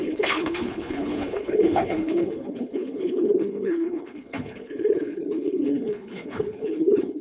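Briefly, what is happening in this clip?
Domestic pigeons cooing continuously, a low warbling courtship coo from a newly mated pair, with a few sharp wing flaps as the birds flutter against each other.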